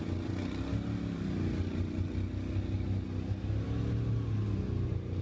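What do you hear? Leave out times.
Mud motor engine on an aluminium jon boat running hard under way, loud and steady, its pitch dipping and climbing back a couple of times as the throttle changes.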